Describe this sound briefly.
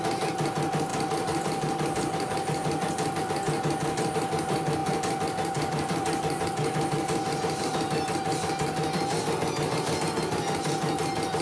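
CNY portable computerized embroidery machine stitching a design: a steady motor hum with a fast, even needle clatter.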